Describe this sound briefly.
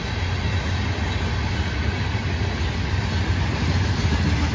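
Loaded freight hopper cars rolling past on the rails: a steady, loud low rumble of steel wheels on track, with faint high wheel squeal over it.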